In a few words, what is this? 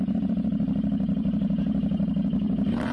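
motorcycle engine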